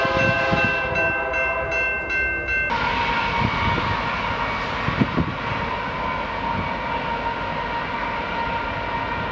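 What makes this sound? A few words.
train horn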